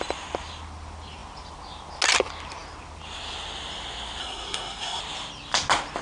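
Footsteps crunching on a debris-strewn floor: a few light clicks, one louder crunch about two seconds in, and a quick cluster of sharp clicks near the end.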